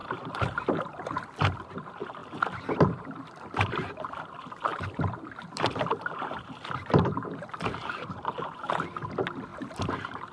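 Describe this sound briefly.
Water lapping and splashing against a plastic kayak hull on a lake: a steady trickling wash with frequent small, irregular slaps and drips.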